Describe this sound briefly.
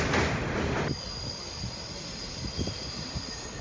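New York City Subway train of R160-type cars running along an elevated station.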